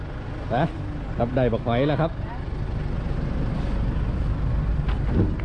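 A steady low vehicle engine rumble, growing slightly louder over the last few seconds, under a voice saying "arkun" (Khmer for thank you) about one and a half seconds in.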